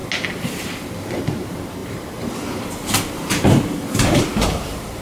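A few scattered light knocks and clicks, the loudest a dull thump about three and a half seconds in.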